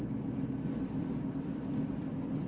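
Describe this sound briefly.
Steady engine and tyre noise of a vehicle driving at highway speed, heard from inside the cabin as an even low hum.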